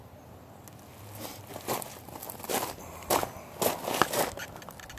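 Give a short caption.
Irregular handling noises from someone working at a plastic barrel target box on gravel: scattered clicks and knocks, rustling, and gravel crunching underfoot and under the knees.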